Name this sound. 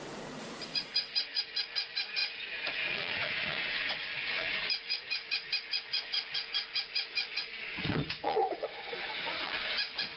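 animal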